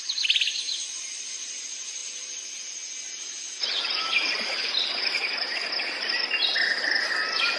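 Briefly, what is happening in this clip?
Natural ambience: a steady high insect drone with many short bird chirps and calls scattered through it. It starts faint.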